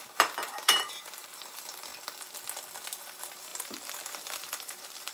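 Beaten egg sizzling and crackling in hot oil in a frying pan. Near the start come two sharp metallic clinks about half a second apart.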